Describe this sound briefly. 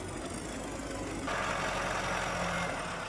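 Forage harvester and tractors with forage wagons running while chopping and hauling maize: a steady engine drone that changes abruptly several times.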